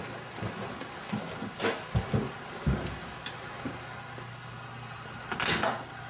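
A few soft, dull thumps and knocks, then a sharp, loud double knock about five and a half seconds in.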